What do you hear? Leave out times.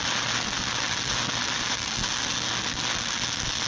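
Self-shielded flux-cored wire welding arc crackling and sizzling steadily as a bead is run across a gap in steel, spitting spatter.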